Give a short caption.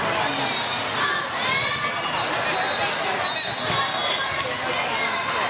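The din of a large sports hall full of volleyball courts: a steady babble of many players' and spectators' voices, with scattered thuds of balls being struck and bounced and brief high squeaks.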